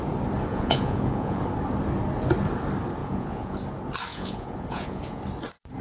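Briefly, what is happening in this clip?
Wet chewing and lip-smacking while eating fish and fufu with the fingers: soft squishy mouth sounds with scattered short clicks, over a steady low hum.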